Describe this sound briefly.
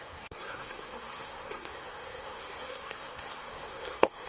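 Steady rush of a nearby stream, with sharp knocks scattered through: a knife chopping meat on a wooden board.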